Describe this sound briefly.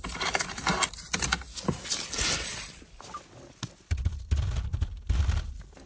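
Stock Honda S2000 steering wheel being knocked and yanked by hand to break it free of the steering column: rattling clicks and knocks.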